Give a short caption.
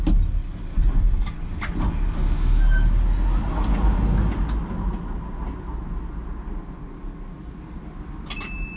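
Tram running and rumbling, with scattered sharp clicks and knocks.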